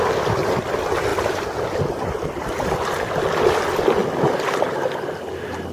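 Shallow river water rushing and sloshing, with wind noise on the microphone, easing off toward the end.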